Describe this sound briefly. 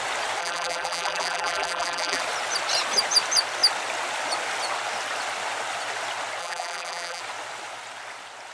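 Steady rushing of flowing water.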